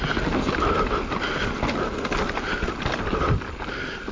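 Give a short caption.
Mountain bike descending a dirt forest singletrack: tyres rolling over packed dirt and dry leaves, with knocks and rattles from the bike as it hits bumps, roots and rocks.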